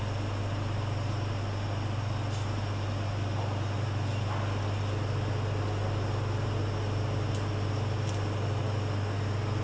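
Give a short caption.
Steady low hum and airy rush of commercial kitchen ventilation, with a few faint ticks of utensils.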